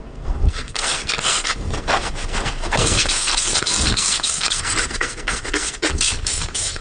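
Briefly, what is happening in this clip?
Cloth and brush scrubbing degreaser over a scooter's plastic body parts.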